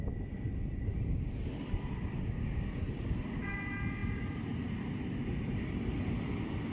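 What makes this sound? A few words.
tram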